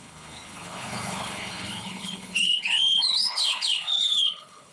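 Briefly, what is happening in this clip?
Oriental magpie-robin (kacer) singing.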